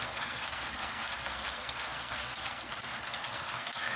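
Scattered light clicks and taps of a spoon and bowl being handled as sugar is added to a crushed aloe vera mixture, with a sharper click near the end, over a steady low hiss.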